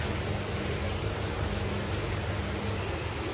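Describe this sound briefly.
Steady rushing noise with a low hum underneath, from an electric fan and aquarium air and water pumps running.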